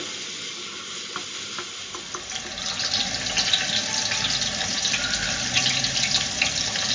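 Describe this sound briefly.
Chicken sizzling softly in ghee in a frying pan.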